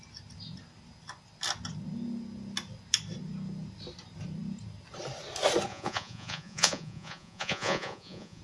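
Scattered clicks, taps and rustles of hands handling a CRT TV's circuit board and its wiring while a replacement capacitor is fitted, with a dense clatter of clicks a little past halfway and another near the end.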